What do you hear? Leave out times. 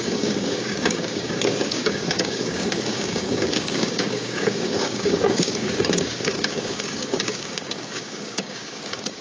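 Screw auger turning in a steel trough full of wood chips: a steady rattle of shifting chips, dotted with many small clicks and ticks.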